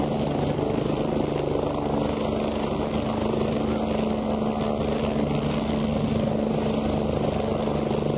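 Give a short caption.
A BK 117 twin-turbine rescue helicopter running with its rotors turning as it sits on a grass field: a steady turbine whine over the regular beat of the main rotor.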